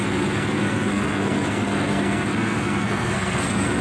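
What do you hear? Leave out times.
MTZ-82 tractor's four-cylinder diesel engine running steadily under load while pulling a disc harrow through wheat stubble, heard from inside the cab.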